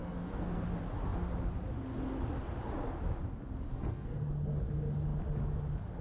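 Steady road noise while riding in traffic: motor vehicles running alongside, with wind rumbling on the microphone.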